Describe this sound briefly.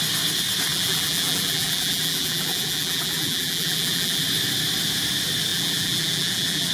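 Insect chorus in dry woodland.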